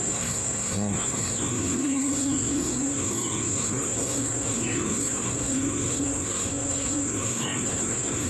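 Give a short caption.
Tropical rainforest insect chorus.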